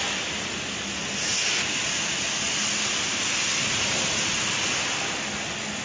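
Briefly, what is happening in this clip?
Loud, steady industrial machinery noise under an electric double-girder overhead crane as it hoists a bundle of steel bars on a lifting beam.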